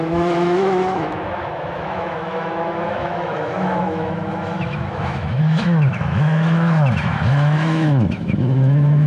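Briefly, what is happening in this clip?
Ford Focus WRC rally car's turbocharged four-cylinder engine driven hard, revs climbing and dropping through gear changes.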